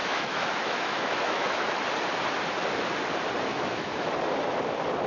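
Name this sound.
noise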